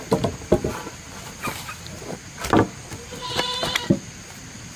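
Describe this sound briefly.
Firewood being chopped with a hand blade, irregular sharp chops and cracks into wood with splintering as pieces split off. A steady high chirr of insects runs behind.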